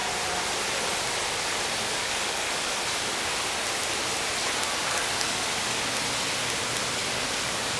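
Steady rushing noise of running water in an aquarium exhibit, with a faint low hum coming in about halfway through.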